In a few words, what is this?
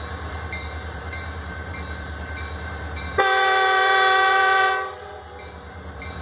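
train horn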